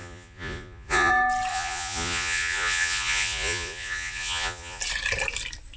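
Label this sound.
pouring water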